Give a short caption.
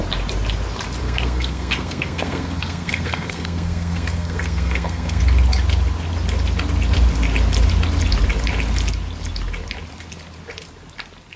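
Ragdoll cats eating wet minced meat from stainless steel bowls.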